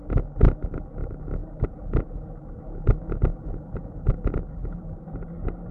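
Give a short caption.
Bicycle riding along a concrete sidewalk: a steady muffled rumble of wind and tyres, broken by frequent irregular knocks and rattles as the bike jolts over bumps and seams in the pavement.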